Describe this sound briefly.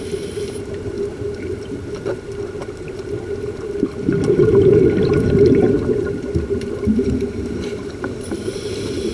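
Scuba diver breathing through a regulator underwater.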